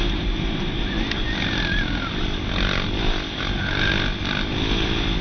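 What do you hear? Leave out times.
Kawasaki KLX dirt bike's single-cylinder engine running along a dirt trail, its revs rising and falling with the throttle, with a few brief drops as the throttle closes.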